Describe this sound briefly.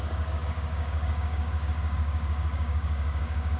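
A 360 Magnum small-block V8 in a 1965 Plymouth Barracuda idling steadily through a dual exhaust with glass-pack mufflers.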